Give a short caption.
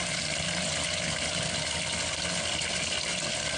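Steady running and trickling water in a small koi and goldfish pond.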